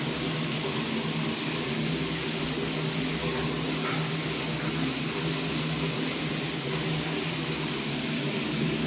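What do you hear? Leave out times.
Shower running steadily: water spraying from a shower head in an even, unchanging hiss, with a faint steady low hum beneath.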